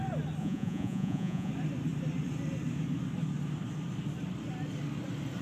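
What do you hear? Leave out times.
Engines of lifted off-road vehicles and a rock buggy running at low speed, a steady low drone throughout, with people's voices in the background.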